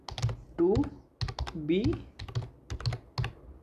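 Computer keyboard typing: a quick, uneven run of keystroke clicks as a line of code is typed.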